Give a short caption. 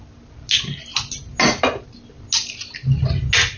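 Eating sounds at the table: about eight scattered sharp clicks and smacks from the mouth and a fork on the dish.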